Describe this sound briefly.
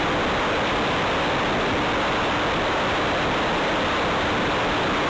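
Loud steady hiss with a faint steady hum underneath, unchanged throughout, as carried on the audio of the RC plane's analog FPV video feed.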